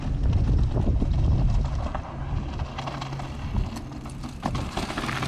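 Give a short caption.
Mountain bike riding over a rough trail: tyres rumbling and the bike rattling with many short clicks, and a steady low hum that drops in and out.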